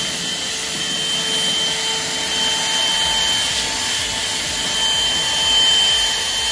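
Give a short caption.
Midea VSB16B cordless stick vacuum cleaner running: a steady high motor whine over the rush of air.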